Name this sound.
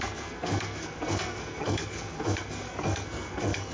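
punch press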